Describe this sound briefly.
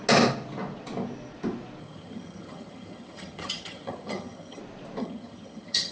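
A screwdriver loosening the hard-drive mounting screws in a metal desktop computer case: scattered small clicks and scrapes.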